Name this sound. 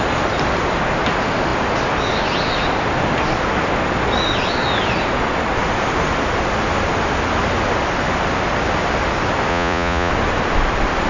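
bird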